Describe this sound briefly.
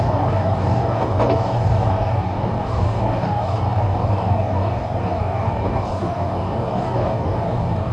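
Sotetsu Series 20000 electric train running at steady speed, heard from inside the passenger car: a steady rumble of wheels on rail with a steady hum, and a few sharp knocks from the running gear.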